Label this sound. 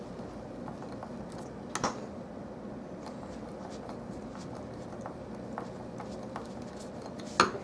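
screwdriver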